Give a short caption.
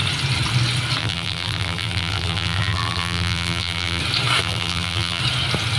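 Yardlong beans and garlic sizzling steadily in hot oil in a stainless steel frying pan, with scattered small pops and clicks. A steady low hum runs underneath.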